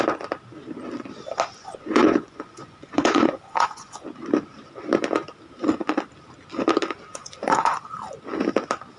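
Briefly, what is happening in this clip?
Crunching and chewing of roasted multani mitti (fuller's earth clay) pieces.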